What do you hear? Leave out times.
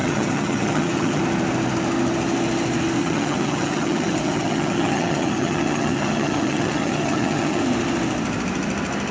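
JCB 3DX backhoe loader's diesel engine running at high revs while the backhoe digs.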